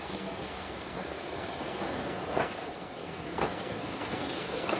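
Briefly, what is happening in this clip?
Railway passenger coaches rolling slowly past with a steady rumble of wheels on track. A handful of sharp, unevenly spaced clicks sound as the wheels cross rail joints.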